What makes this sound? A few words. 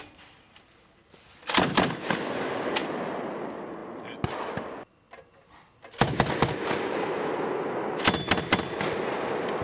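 grenade launcher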